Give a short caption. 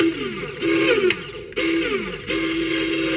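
Small RC scale winch's electric motor, driven by a replica Warn remote winch module. It makes several short jogs, each winding down in pitch as it stops.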